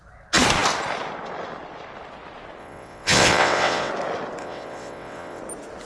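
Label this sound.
shotgun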